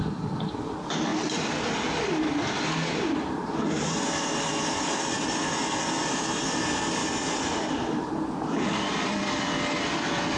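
Electric steering actuator of a large 1:2.5-scale MAZ-537 model, its motor whining as the radio control turns the front wheels. The whine starts about half a second in and breaks off briefly twice.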